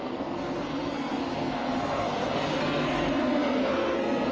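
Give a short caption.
LNER Class 91 electric locomotive and its Mk4 coaches running into the platform and passing close by, growing steadily louder.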